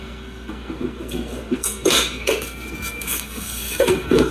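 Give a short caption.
A handful of short clicks and knocks.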